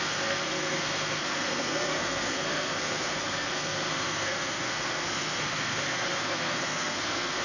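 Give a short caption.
Polypropylene baler twine production line running: a steady mechanical din from the motors and rollers drawing the tape, with a steady hum underneath.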